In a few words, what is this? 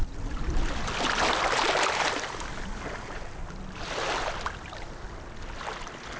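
lake waves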